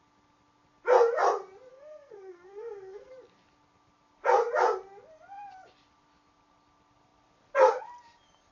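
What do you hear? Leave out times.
A man imitating a dog.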